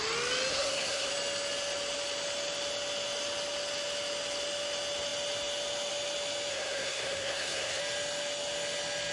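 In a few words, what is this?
grinder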